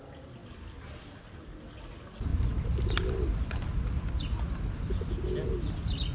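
Feral pigeons cooing, with a few higher bird chirps and clicks, over a steady low rumble that starts about two seconds in after a quiet stretch.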